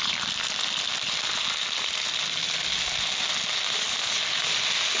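Ginger and green chilli paste dropped into hot oil tempered with panch phoron in a karahi, sizzling loudly and steadily from the moment it lands.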